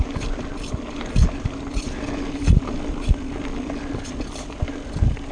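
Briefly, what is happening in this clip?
Mountain bike rolling fast down a dirt singletrack: knobby tyres rolling over dirt with a steady hum under it.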